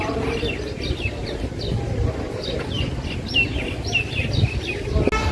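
Small birds chirping busily in quick, short, falling notes over a low background rumble. Near the end, just after a brief break, a short buzzing tone.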